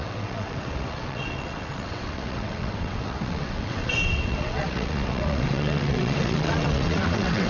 Soundscapes > Urban
Street sounds in Cali Colombia - vendors, motorcycles and people. Recorded with "Shure MV88+", Date: 2024-11-21 09:36
field-recording, language, people, Spanish, street, traffic